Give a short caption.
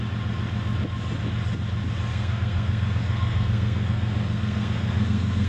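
A diesel-hauled freight train running past close by.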